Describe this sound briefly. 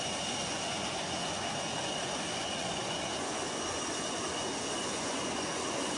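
Antonov An-22 Antei's four Kuznetsov NK-12 turboprops running on the ground, driving their contra-rotating eight-bladed propellers.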